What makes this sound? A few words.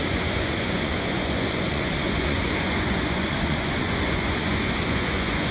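creek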